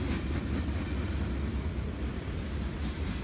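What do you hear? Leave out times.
Freight cars of a Union Pacific mixed freight train rolling past close by: a steady low rumble of steel wheels on rail, with clicks as the wheels pass over the rail joints.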